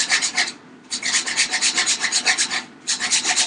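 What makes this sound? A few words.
hand file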